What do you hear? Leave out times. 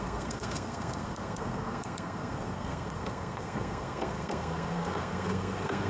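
Scattered light clicks and taps of a Phillips screwdriver and hands working small screws into a scooter's plastic front panel, over a low steady background hum.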